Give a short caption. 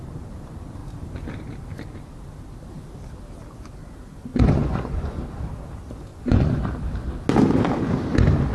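Japanese aerial firework shells going off.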